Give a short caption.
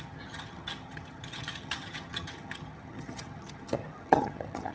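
Plastic 3x3 speedcube being handled and turned: a faint, irregular run of small clicks and clacks.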